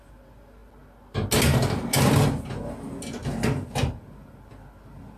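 Metal baking tray carrying earthenware dishes of rice pudding slid into the top shelf of a Bosch oven: a rattling scrape with a few clinks, starting about one and a half seconds in and lasting nearly three seconds.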